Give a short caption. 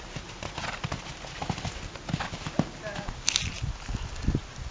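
Hoofbeats of a ridden pony moving around a wet sand arena: soft, irregular thuds.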